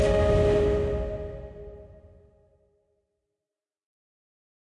Game Reward
Designed sound meant to work as a game item pick up, bonus or reward feedback.
up, reward, pick, item, pick-up, jackpot, win, level-up, game, check-point, checkpoint